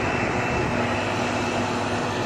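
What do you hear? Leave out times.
Claas Jaguar 870 forage harvester chopping grass under load, with a tractor and forage wagon running alongside: a steady machine drone with a humming tone, slowly fading as they move away.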